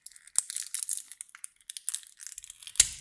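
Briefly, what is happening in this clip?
Plastic wrap being torn and peeled off a pack of AA batteries, crinkling and crackling.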